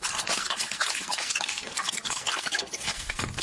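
Alaskan Malamute eating a slice of raw meat: a quick run of wet slurping, smacking and chewing clicks, with a heavier low gulp about three and a half seconds in.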